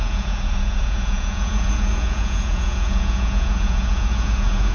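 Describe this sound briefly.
Semi-truck diesel engine running at low revs as the tractor backs a trailer, with a deep steady rumble.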